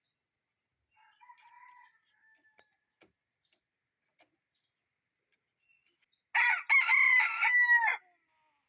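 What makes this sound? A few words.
rooster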